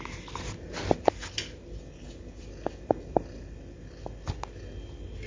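Handling noise close to a phone's microphone: light rustling and about eight soft taps in small clusters of two or three.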